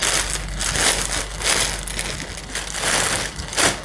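Garments being handled: uneven rustling and crinkling, with louder rustles about a second in and near the end.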